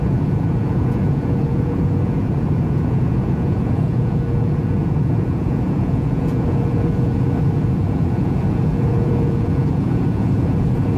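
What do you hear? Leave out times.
Steady cabin noise of a Boeing 737 MAX 8 climbing after takeoff, heard from a window seat over the wing: the deep, even drone of its CFM LEAP-1B engines and rushing air, with a faint hum that drifts in and out.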